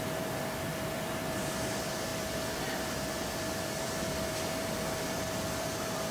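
Steady background hiss with a constant mid-pitched hum running through it, and a brief knock near the end.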